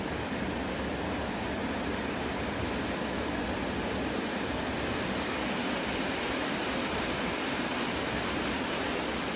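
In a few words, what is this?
freight train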